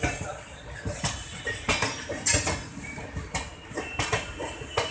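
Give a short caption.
Brahmaputra Mail express coaches rolling past at close range.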